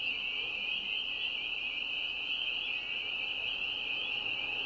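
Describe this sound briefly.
A dense chorus of spring peepers: many high, piercing peeps overlapping into one continuous shrill wall of sound.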